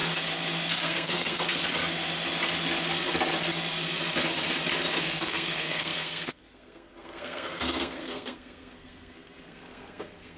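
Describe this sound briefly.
Meccano marble machine running: glass marbles clicking and rattling against the metal strips and plates of its lift and tracks, over a steady mechanical hum.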